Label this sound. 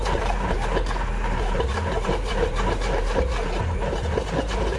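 blender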